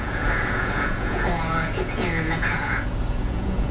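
Crickets chirping in short, evenly repeated pulses, fading in the middle and strong again near the end, with a television programme's voices faintly underneath.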